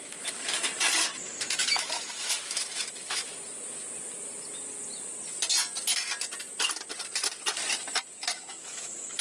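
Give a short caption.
Camping gear being handled, with irregular light metallic clinks, taps and knocks in short clusters.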